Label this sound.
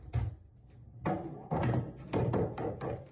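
pool balls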